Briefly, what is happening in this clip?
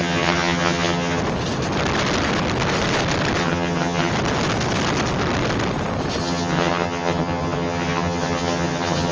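Loud rumble and wind rush of a moving passenger train, with wind buffeting a microphone held out at the open door.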